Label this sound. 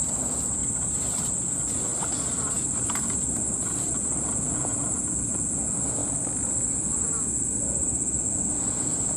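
insects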